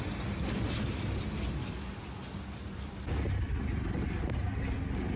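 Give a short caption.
A motor vehicle's engine running steadily as a low drone.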